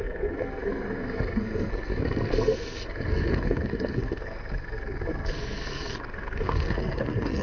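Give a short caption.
Scuba diver breathing on a regulator underwater, heard through the camera housing.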